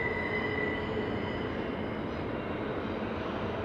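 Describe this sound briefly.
CN freight train rolling past with a steady rumble of wheels on rail.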